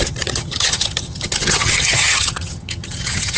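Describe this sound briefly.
Topps Heritage baseball card pack wrappers being torn open and crinkled by hand, in repeated bursts of crackling.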